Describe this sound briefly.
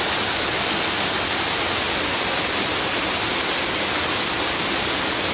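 Steady rushing of a stream running over rocks.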